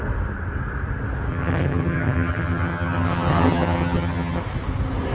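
Beech 1900C twin turboprop climbing out after takeoff, its engines and propellers running at climb power and growing louder as it comes nearly overhead, loudest about two-thirds of the way in. Wind rumbles on the microphone throughout.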